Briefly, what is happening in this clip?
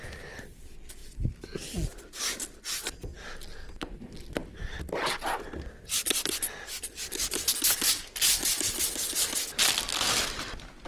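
Squeegee and gloved hands scraping and rubbing over wet window tint film on car door glass, with plastic sheeting crinkling and many scattered clicks and taps.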